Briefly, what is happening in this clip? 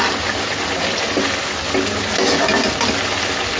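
Hilsa fish pieces and spice paste sizzling in oil in a metal wok. A metal spatula scrapes the pan and knocks against it in frequent sharp clicks as the briefly sautéed fish is lifted out.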